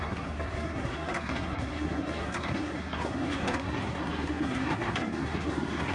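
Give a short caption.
International Harvester 37 square baler running while baling hay: a dense, continuous mechanical clatter from its feed and baling mechanism over a steady low engine drone.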